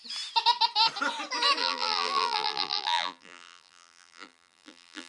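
A toddler's belly laugh: a run of quick, high-pitched bursts of laughter lasting about three seconds, then breaking off.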